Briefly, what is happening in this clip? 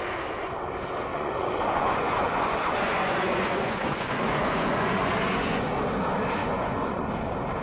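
Jet noise from a USAF F-22 Raptor's twin Pratt & Whitney F119 turbofans as it manoeuvres overhead.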